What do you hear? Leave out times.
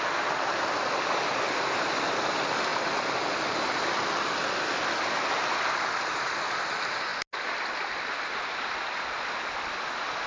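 Fast stream water rushing and splashing over rocks and small cascades in a steady, loud rush.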